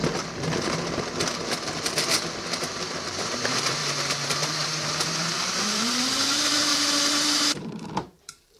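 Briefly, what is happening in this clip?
Vitamix blender running at full tilt, blending a smoothie of frozen bananas.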